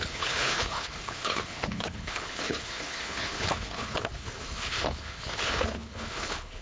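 Camping gear being handled and unpacked: irregular knocks, clicks and rustling over a steady background hiss.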